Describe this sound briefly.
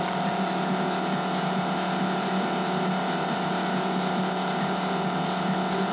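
Small can-type DC motor running at a constant speed, giving a steady low hum with a higher whine over it.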